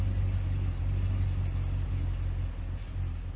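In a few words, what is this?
car engine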